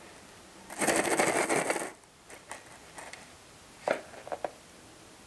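Small hard foam beads rattling against a glass bowl in a dense crackle for just over a second, stopping abruptly, followed by a few light clicks and taps.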